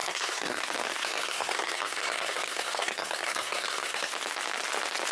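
Steady rain, with many drops tapping irregularly on a surface.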